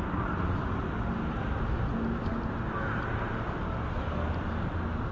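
Steady city street ambience: a low, even hum of traffic with no single event standing out.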